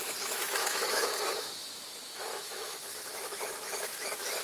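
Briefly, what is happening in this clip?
Tamiya Grasshopper RC buggy running on gravel, the noise of its electric motor and tyres rising as it passes close and fading as it drives off, several times over. Birds chirp throughout.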